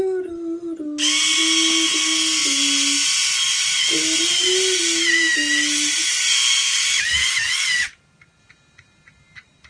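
Electric shaver buzzing for about seven seconds: it switches on about a second in, its whine wavers near the end, and it cuts off suddenly. A person hums a tune over the first part.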